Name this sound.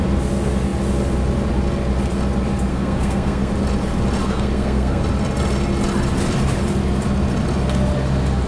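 bus engine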